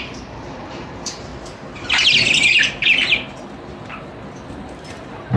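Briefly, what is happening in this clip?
Budgerigars chattering in short, repeated squawks and chirps while one feeds the other beak to beak.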